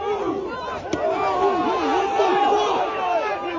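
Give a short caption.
Crowd of protesters shouting and yelling at police, many loud voices overlapping.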